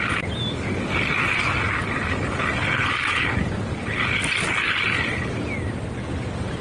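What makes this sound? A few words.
porcupine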